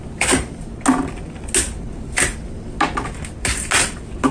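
A small microSD card package being opened by hand: a series of sharp plastic clicks and crackles, roughly two a second.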